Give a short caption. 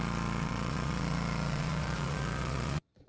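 Zero-turn riding mower engine running steadily at close range, with no change in speed.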